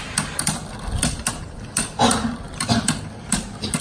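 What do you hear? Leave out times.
Two Beyblade Burst tops, Wild Wyvern and Lost Longinus, spinning against each other in a plastic stadium.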